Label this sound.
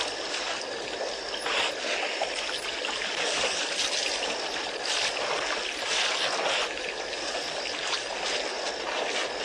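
water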